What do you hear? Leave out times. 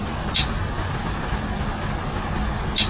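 Spin-the-wheel app on a smartphone ticking as its wheel spins: rapid clicks that slow and spread out as the wheel coasts to a stop.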